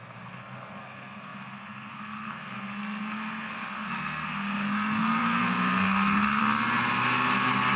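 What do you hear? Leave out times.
Kolb Firestar 2 ultralight powered by a Yamaha Phazer 80 hp four-stroke twin, throttled up for takeoff.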